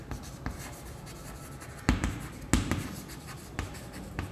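Chalk writing on a chalkboard: light scratching and tapping, with two sharper knocks of the chalk on the board a little after two seconds in.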